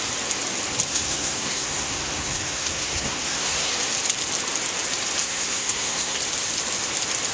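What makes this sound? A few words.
rain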